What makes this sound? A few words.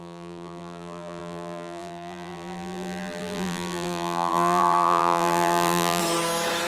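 go-kart engine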